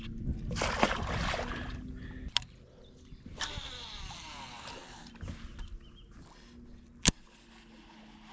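A barramundi splashing as it is dropped back into the water, then a baitcasting reel's spool whirring through a cast, a sharp click as the reel is engaged, and the reel being wound in. A steady low hum runs underneath.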